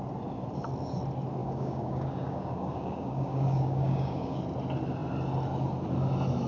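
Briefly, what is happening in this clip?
Small Mercury outboard motor running steadily, a constant low hum.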